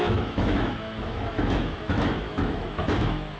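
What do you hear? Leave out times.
Porsche 992 Carrera S twin-turbo flat-six running on a chassis dynamometer through a Fi Exhaust valvetronic exhaust with catless downpipes.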